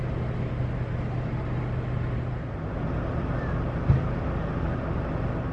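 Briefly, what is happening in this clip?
A motor engine running steadily.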